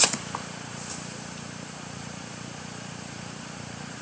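A small folded slip of paper being unfolded by hand: a few short crisp rustles at the start and one faint one about a second in, then only a steady low hiss.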